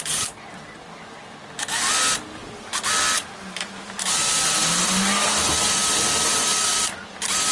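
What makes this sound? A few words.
cordless drill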